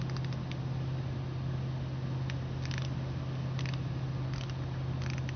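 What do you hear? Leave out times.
Screws being driven by hand into a soil pick's plastic handle with a ratcheting driver: a few scattered clicks.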